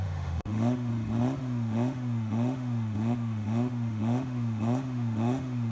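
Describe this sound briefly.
Historic rally car engines revving at a stage start: one car leaves early on.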